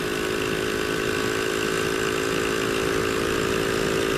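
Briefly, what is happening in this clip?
Honda Astrea Grand's small single-cylinder four-stroke engine running hard at a steady high-rev note, about 70 km/h, over rushing wind noise.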